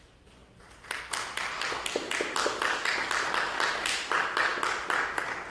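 Congregation applauding: a small group clapping, starting about a second in, with sharp, even claps about four or five a second standing out, fading near the end.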